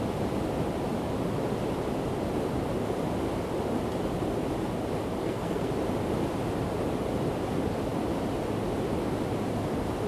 福興村, Ji'an Township - Next to farmland
Next to farmland, Dogs barking, The sound of water streams, The weather is very hot
Zoom H2n MS+ XY